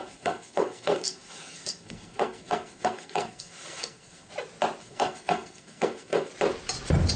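Kitchen knife cutting down through stacked yufka pastry sheets in a metal baking tray: a run of short, crisp strokes, about two or three a second with a couple of brief pauses, and a heavier, duller stroke near the end.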